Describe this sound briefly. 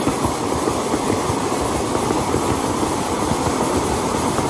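A 1/8-scale coal-fired live steam train running on its track.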